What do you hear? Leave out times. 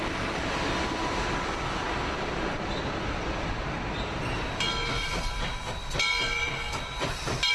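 A train's steady rumble as Norfolk Southern diesel locomotives pass.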